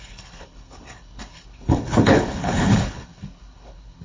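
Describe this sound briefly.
Handling noises from a pulk sled and its tow poles and harness.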